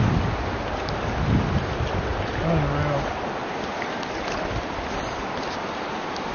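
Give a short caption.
Steady rush of fast-flowing creek water.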